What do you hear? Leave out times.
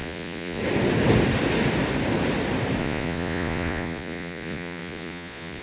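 Sea waves breaking on rocks and washing back.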